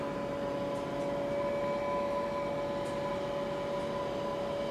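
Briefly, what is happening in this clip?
Goldhofer PST/SL-E self-propelled modular trailer's Cummins diesel power pack running steadily, with a high whine at two pitches over the engine hum as the loaded trailer creeps along.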